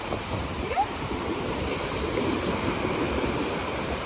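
Sea surf breaking and washing up on a sandy beach, a steady rushing with wind on the microphone. A short rising squeak sounds about a second in.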